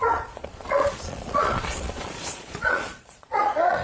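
A year-old boar giving about five short calls while it is being ridden.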